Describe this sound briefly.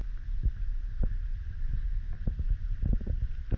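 Footsteps and handling noise of a camera carried on foot.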